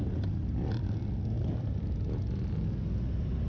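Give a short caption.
Steady low rumble of running vehicle engines.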